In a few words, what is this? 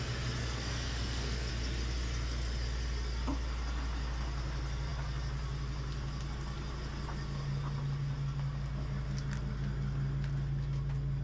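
vehicle engine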